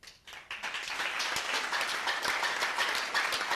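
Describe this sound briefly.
A final held note from the band fades out.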